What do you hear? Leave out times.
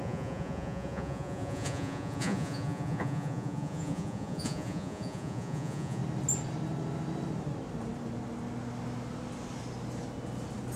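A bus's engine and drivetrain heard from inside the passenger saloon while driving. The engine note rises and falls as the bus speeds up and slows, with scattered rattles and clicks from the fittings.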